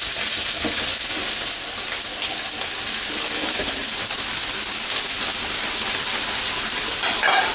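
Potato wedges deep-frying in a saucepan of hot oil: a steady sizzling hiss as the par-fried wedges go back in for their second frying. A brief louder sound comes near the end.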